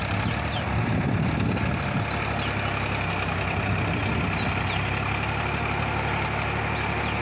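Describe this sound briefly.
Preet 4549 tractor's diesel engine running steadily, heard across the field as it pulls a 5½-foot rotavator through the flooded paddy field.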